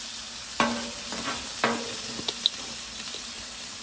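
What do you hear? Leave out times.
Smash burger patties and onions sizzling steadily on a Blackstone flat-top griddle.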